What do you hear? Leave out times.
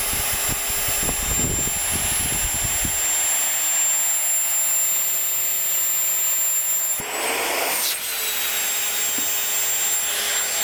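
Bare 240-volt vacuum cleaner motor running flat out: a loud, steady high-pitched whine over rushing fan air.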